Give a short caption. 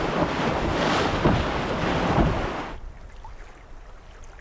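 Whitewater rapid rushing loudly, with waves splashing over a canoe's bow as it runs through.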